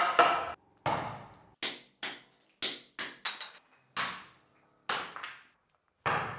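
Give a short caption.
Hand axe chopping a thin branch into pieces on a wooden chopping block.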